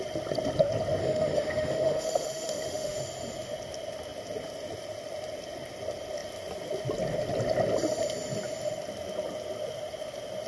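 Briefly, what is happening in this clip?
Scuba diver breathing through a regulator underwater.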